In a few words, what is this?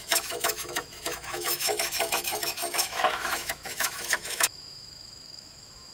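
bamboo scraping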